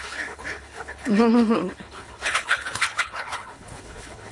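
Dog panting in quick rough breaths, with one short wavering call about one and a half seconds in.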